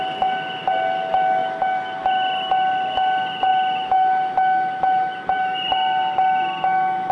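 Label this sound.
crossing bell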